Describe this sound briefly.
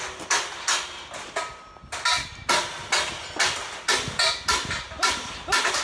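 Steel scaffolding parts clanging as the scaffold is dismantled.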